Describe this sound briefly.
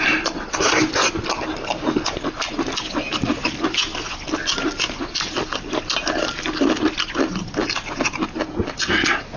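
Close-miked chewing and crunching of crisp food, with many short sharp bites and crunches.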